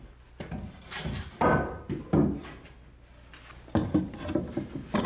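Wooden boat timbers being handled and set against each other: a few knocks and clatters of wood on wood, the loudest about one and a half seconds in, then a run of lighter taps and knocks near the end.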